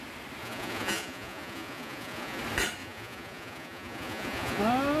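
Two sharp metallic hammer blows about a second and a half apart, tapping a toothed timing-belt pulley down onto a crankshaft snout, over a hiss that swells between the blows.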